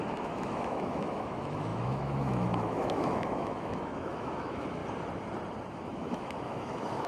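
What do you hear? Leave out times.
Wind buffeting the microphone over small waves breaking and washing up on a sandy beach: a continuous rushing that swells and eases with each wave.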